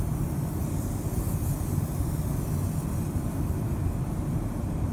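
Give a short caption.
Steady low rumble of an airliner cabin in flight: engine and airflow noise.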